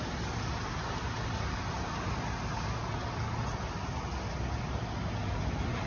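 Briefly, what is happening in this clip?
Semi-truck diesel engine running with outdoor road and wind noise.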